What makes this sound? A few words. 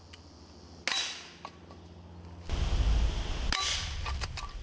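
pellet pistol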